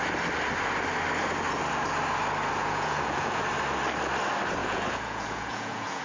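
Car driving at speed on a track: a steady engine drone with heavy road and wind noise, the level easing slightly near the end.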